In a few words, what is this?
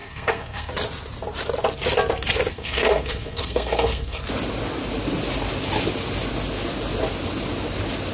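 animal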